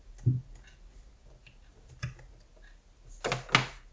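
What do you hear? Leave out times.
Handling noise from computer cables being plugged in and a Mac mini being placed on a wooden desk: scattered rubbing, light clicks and knocks.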